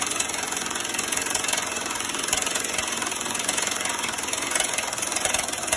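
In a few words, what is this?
impact wrench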